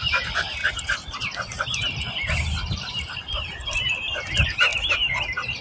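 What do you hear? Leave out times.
Birds chirping and calling, many short overlapping calls.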